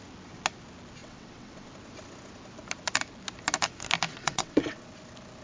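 A single sharp click, then a quick, irregular run of about a dozen sharp clicks and taps over two seconds, like keys being typed, ending in a duller knock. The clicks are loud and close, typical of hands handling the camera or gear.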